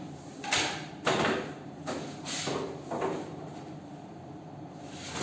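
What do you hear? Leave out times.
Long wooden bread peel scraping and knocking on a deck oven's floor and the loaves sliding off it into a wire cart: a series of short sliding scrapes and knocks over a steady machine hum.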